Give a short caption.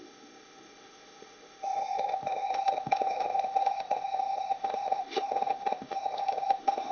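Morse code (CW) signal from the President Jackson CB radio's speaker.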